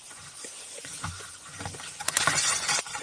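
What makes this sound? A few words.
footsteps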